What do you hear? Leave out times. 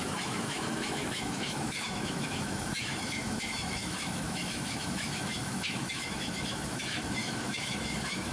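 Fried rice with squid frying in a large wok: a steady sizzle, with a metal spatula scraping and clanking against the wok in quick, repeated strokes as the rice is tossed.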